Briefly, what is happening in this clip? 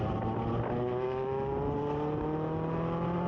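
Kawasaki Z900's inline-four engine with a full-system aftermarket exhaust, pulling away and accelerating through the gears: the pitch climbs, drops sharply at each of two upshifts.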